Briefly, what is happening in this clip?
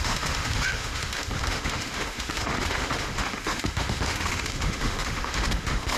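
Mountain bike riding fast down a dirt trail covered in dry leaves: tyres crunching and scattering leaves while the bike rattles and clatters over bumps, with a low wind rumble on the rider-mounted camera's microphone.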